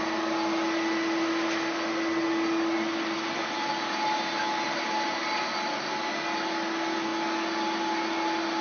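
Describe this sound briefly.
Suction motor of a home-made screenprinting vacuum table running with a steady whine over a rush of air, holding the acetate and paper flat on the perforated bed.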